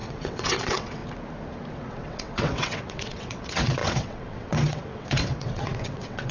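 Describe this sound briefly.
Stainless steel tongs clinking and scraping against a steamer pot and a metal tray as steamed blue crabs are lifted out, in scattered short clatters with quiet gaps between.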